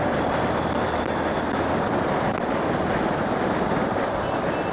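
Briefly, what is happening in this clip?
Wind rushing over the microphone while riding a Honda X-Blade single-cylinder motorcycle at cruising speed, with engine and tyre noise steady underneath.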